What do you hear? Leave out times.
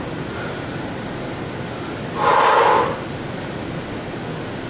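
A woman breathing hard from the exertion of squats.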